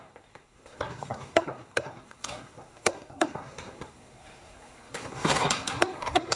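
Irregular clicks and knocks of hand tools and metal parts as the eccentric tensioner of a paramotor's drive belt is loosened and turned. The clicks come thickest for a stretch past the middle.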